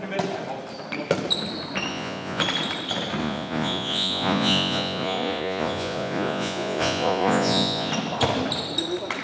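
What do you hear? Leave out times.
Handballs bouncing on a wooden sports-hall floor and being thrown and caught in a string of short knocks, with players' voices calling out, all echoing in the hall.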